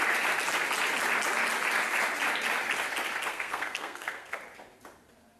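Applause from a group of people, many hands clapping at once, dying away about five seconds in.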